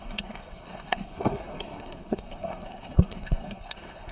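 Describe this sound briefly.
Shallow seawater heard underwater: a steady muffled wash with a constant hum-like band, dotted all through with scattered sharp clicks and crackles.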